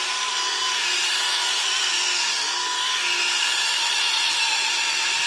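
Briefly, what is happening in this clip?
Cordless drill running steadily, spinning a foam polishing pad with cutting compound against a car's painted bumper, a constant motor whine over a hiss of the pad on the paint.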